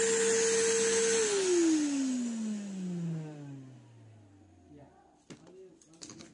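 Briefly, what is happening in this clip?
Numatic Henry cylinder vacuum cleaner running, its motor tone wavering slightly as the hose nozzle is worked over carpet, with frequent clicks and bursts of rushing air.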